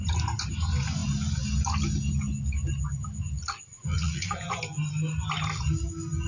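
Liquid poured in a thin stream down a stirring stick into a plastic jar of liquid: a faint trickle with small ticks and drips, over a steady low hum.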